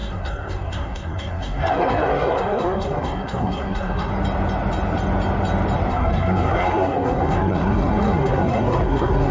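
Diesel freight locomotive approaching at speed, its multi-chime horn sounding two long blasts over the steady rumble of the engine and train, growing louder as it nears.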